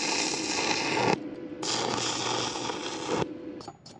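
Stick welder arc crackling and sizzling as the rod burns, making a spot weld. It breaks off sharply about one and a half seconds in, strikes again half a second later and runs for well over a second more, then a few light clicks follow near the end.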